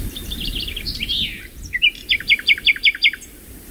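A bird singing: a quick twittering phrase of high notes, then about two seconds in a louder run of about seven evenly spaced notes that each fall in pitch, over a low steady rumble.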